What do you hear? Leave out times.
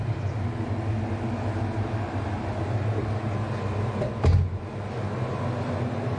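Zanussi ZPAC9002 portable heat pump air conditioner running in heating mode, fan on full speed and compressor running, giving a steady hum.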